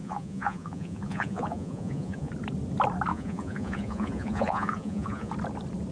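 Underwater ambience: a steady low rumble with a faint hum, and scattered short bubbling, gurgling pops.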